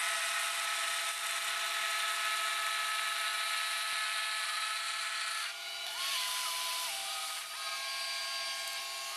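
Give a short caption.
Inland motor cargo barge's diesel engine running low and steady.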